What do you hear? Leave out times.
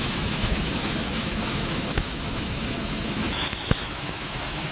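Waterfall water pouring and spraying onto an action camera close up: a steady, loud rushing hiss.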